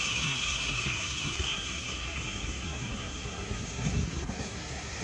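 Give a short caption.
A train running through a station: steady rail rumble with scattered clicks of wheels over rail joints.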